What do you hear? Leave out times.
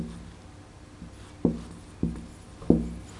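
Dry-erase marker writing on a whiteboard.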